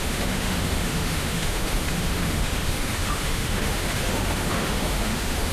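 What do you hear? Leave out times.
Steady rain falling on a street, with scattered drops ticking.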